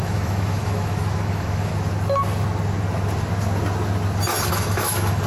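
Steady low mechanical hum, as from a kitchen appliance, with a few light clinks about four and a half seconds in and again near the end.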